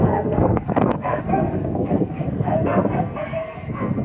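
A dog whining in short, repeated whimpers, over a steady low rumble.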